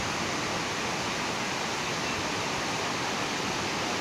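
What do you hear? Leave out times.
A heavy waterfall in full flow and the white-water rapids below it: a loud, steady rush of falling and churning water.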